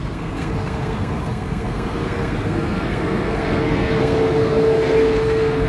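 Road and engine noise heard from inside a moving car: a steady rumble with a constant hum running through it.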